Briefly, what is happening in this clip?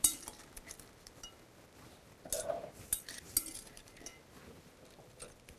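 Metal tongs clinking and scraping against a ceramic bowl and wire fry baskets as waffle fries are picked up and placed, in scattered short clinks.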